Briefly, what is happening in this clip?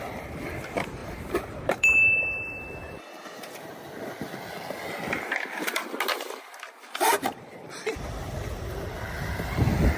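Mini skateboard's wheels rolling on concrete, with several sharp pops and slaps of the deck as tricks are popped and landed.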